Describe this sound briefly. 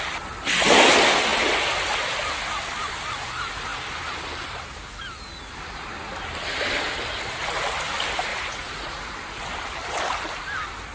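Ocean surf: waves rolling in and washing back in slow swells.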